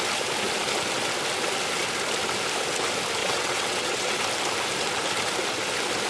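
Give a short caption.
River water flowing: a steady, even rush with no breaks or changes.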